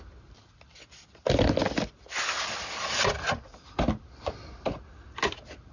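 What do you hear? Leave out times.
A VHS tape and its sleeve being handled: scattered light clicks and rubbing of plastic and cardboard.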